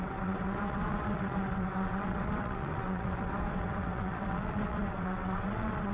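Walkera QR X350 Pro quadcopter's electric motors and propellers whirring steadily, heard from on board, the pitch wavering slightly as the motors adjust speed.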